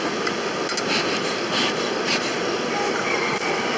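Bee smoker's bellows giving several short puffs of air, then a sharp knock near the end as the metal smoker is set down on the wooden pallet.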